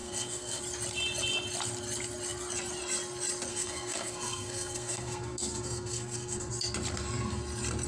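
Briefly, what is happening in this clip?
A utensil stirring a thickening cornstarch-and-peanut sauce in a pan, with continual small scraping clicks against the pan. A steady hum runs underneath.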